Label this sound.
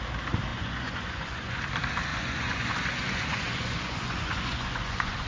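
traffic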